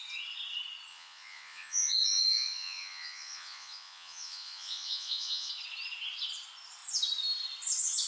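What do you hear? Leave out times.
Small birds chirping and trilling in overlapping high-pitched phrases that come in louder and quieter bouts.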